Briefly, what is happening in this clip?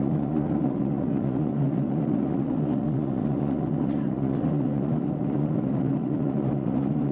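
Steady cabin noise of a Boeing 757-300 airliner in cruise, heard inside the cabin: an even, unbroken low rumble of jet engines and airflow.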